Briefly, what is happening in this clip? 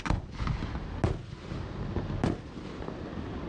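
Aerial firework shells bursting overhead.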